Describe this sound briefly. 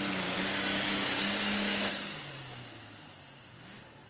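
John Deere Pro Stock pulling tractor's turbocharged diesel engine running flat out under load as it drags the weight-transfer sled, holding a steady pitch with small dips.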